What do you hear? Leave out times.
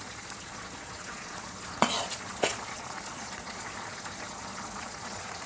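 Spinach and tomato gravy bubbling steadily in a kadhai as roasted gram flour is sprinkled over it, with a few sharp clicks of a steel spoon against a steel plate.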